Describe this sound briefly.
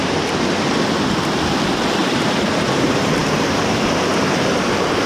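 Fast mountain creek rushing over rocks and small rapids.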